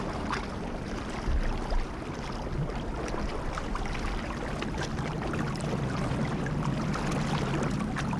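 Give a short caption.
A boat engine running steadily, a low hum under a constant rush of wind and water.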